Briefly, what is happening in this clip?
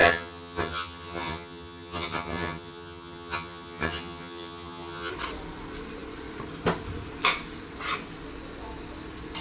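Chicken leg pieces frying in onion-tomato masala in a stainless steel pan.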